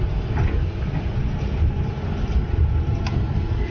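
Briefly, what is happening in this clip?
Steady low rumble of engine, road and wind noise from riding in the open back of a moving songthaew, a pickup-truck shared taxi.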